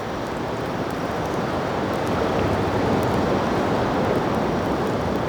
Avaiki Cave, Makefu, Niue - Avaiki Cave Atmos
June 2012